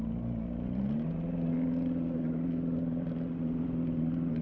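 Outboard motor of a fishing boat running steadily under way, its pitch rising a little about a second in; it cuts off suddenly near the end.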